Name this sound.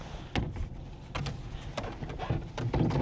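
kayak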